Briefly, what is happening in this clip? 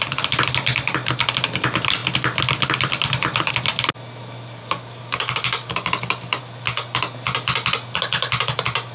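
Melgeek Mojo68 plastic-cased mechanical keyboard with Kailh custom plastic switches being typed on.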